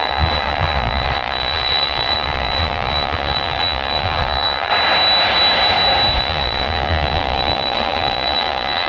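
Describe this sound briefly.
Jet airliner engines running in a steady, continuous roar with a high, steady whine above it.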